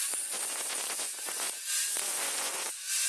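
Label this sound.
angle grinder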